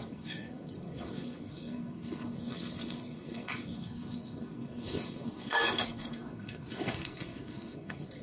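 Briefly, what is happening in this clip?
A flock of feral pigeons and house crows feeding together.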